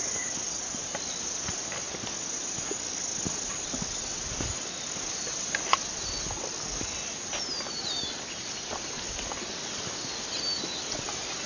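Steady high-pitched insect chorus in summer bush, with footsteps on a dirt path underneath. A single falling bird whistle sounds about six and a half seconds in, and a sharp click just before it.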